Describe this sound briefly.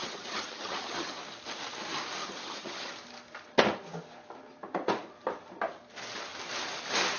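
Large clear plastic bag crinkling and rustling as it is pulled down off a car seat and bunched up, with a few sharper knocks.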